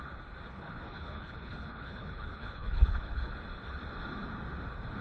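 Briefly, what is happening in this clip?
Wind rumbling on the microphone of a camera moving along a road, over a steady whirring hum.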